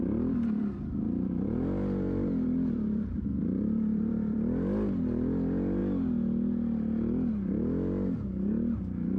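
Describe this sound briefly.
ATV engine running as it is ridden along a trail, the revs repeatedly rising and falling as the throttle is opened and eased off.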